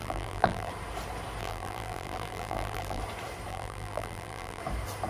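Barbecue sauce simmering in a wok, a steady bubbling with scattered small pops and clicks, the sharpest about half a second in.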